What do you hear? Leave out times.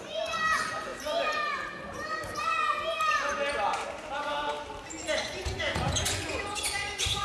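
Futsal ball being kicked and bouncing on a hardwood court, with players and benches shouting calls, all echoing in a large sports hall.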